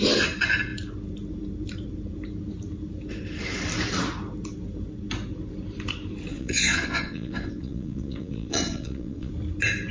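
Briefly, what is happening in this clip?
Metal knife and fork clinking and scraping against a ceramic plate during a meal, with a few sharp clinks spread through.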